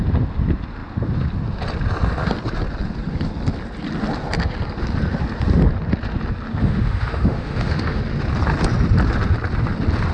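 Wind buffeting the microphone of a camera riding on an electric mountain bike: a heavy, uneven rumble. Scattered knocks and rattles come from the bike going over rough trail.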